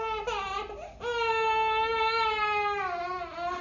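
A baby crying while stuck head-first in a woven storage bin: two short cries, then one long, drawn-out cry that dips in pitch at the end.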